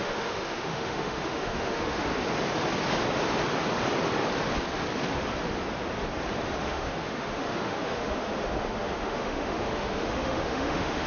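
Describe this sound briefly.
Ocean surf breaking and washing in, a steady rushing noise that swells and eases slowly.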